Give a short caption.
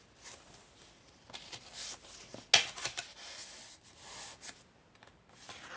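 Vintage paper pages of a thick handmade junk journal turned one after another: rustling and crinkling with each turn, a few sharp ticks as pages fall, and short quiet gaps between turns.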